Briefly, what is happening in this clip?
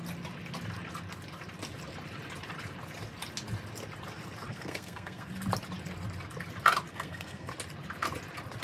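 Several mastiff puppies eating raw turkey, bones and all: wet smacking and chewing broken by irregular sharp crunches of bone.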